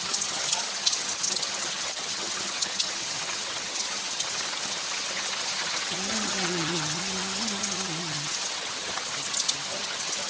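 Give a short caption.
Steady monsoon rain falling on grass and open ground, an even hiss with scattered close drops ticking.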